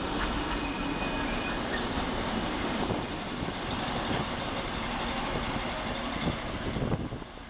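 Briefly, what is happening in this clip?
Freight train of container wagons rolling past at close range, its wheels clattering over the rail joints with faint squeals now and then.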